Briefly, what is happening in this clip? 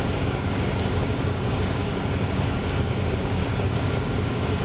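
State Railway of Thailand GEA-class GE CM22-7i diesel-electric locomotive idling steadily while standing.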